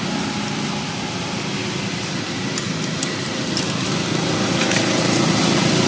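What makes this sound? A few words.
vehicle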